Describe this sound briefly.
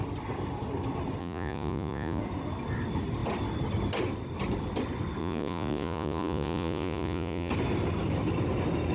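Sri Lanka Railways Class S8 diesel multiple unit pulling in along the platform.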